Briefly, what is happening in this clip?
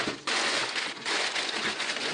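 Thin plastic wrapping bag crinkling and rustling as hands grab and pull at it, after a couple of light knocks.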